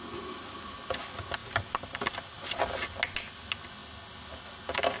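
Light clicks and ticks of small metal solenoid-valve parts being handled in the fingers: the plunger tube, spring and diaphragm assembly. The clicks come in an uneven scatter through the middle, with two sharper ones, and a few more near the end.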